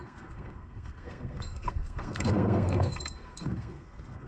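Sea water lapping against the hull of a small fishing boat, with scattered light clicks and a louder low rush about two and a half seconds in.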